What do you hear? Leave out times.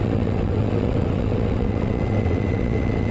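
Boeing Stearman biplane's radial engine running steadily at reduced power, throttled back for a stall, with wind rushing through the open cockpit.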